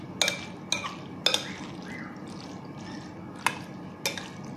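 A spoon mixing creamy macaroni salad in a glass bowl: soft wet stirring with about half a dozen sharp clinks of the spoon against the glass, over a steady low hum.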